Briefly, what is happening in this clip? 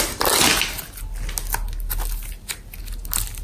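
Handling of plastic clay packaging: scattered sharp plastic clicks and snaps from a clear plastic clay case and its lids.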